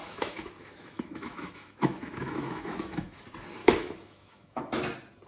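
A cardboard shipping box being cut open with a folding knife and its flaps pulled apart: scraping and rustling of cardboard and packing tape, broken by about four sharp clicks and knocks.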